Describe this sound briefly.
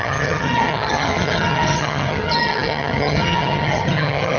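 Basketball game sounds in a reverberant school gym: the ball bouncing on the hardwood court, sneakers squeaking on the floor, and players and spectators calling out.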